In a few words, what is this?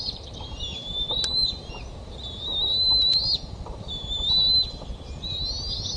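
bald eagle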